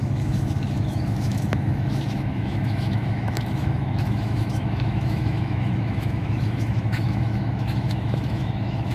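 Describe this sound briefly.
Steady low drone of an engine running without change, with a few faint clicks over it.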